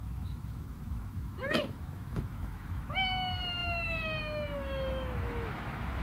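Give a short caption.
A toddler's wordless voice.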